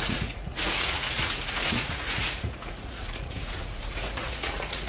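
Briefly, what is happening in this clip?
Packing paper rustling and crinkling as it is pulled from a cardboard box, in a few stretches.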